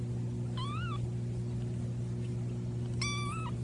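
A very young kitten mews twice: a short high-pitched mew that rises and falls about a second in, and a slightly longer level one near the end. A steady low hum runs underneath.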